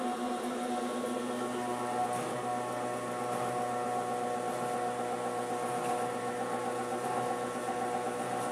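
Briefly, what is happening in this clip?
Electric motors of a wall-painting robot running as it drives its paint roller over the wall: a steady whine made of several fixed tones.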